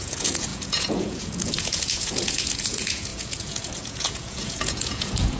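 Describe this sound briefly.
Crisp, flaky baked puff pastry being torn apart by hand, its layers crackling in a series of small, sharp snaps.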